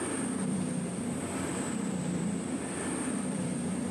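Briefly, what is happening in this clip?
Passenger train running, with a steady low hum and a constant high-pitched whine.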